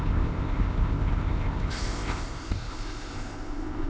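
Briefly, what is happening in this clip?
Rosenbauer airport fire truck running steadily, heard from its roof by the turret.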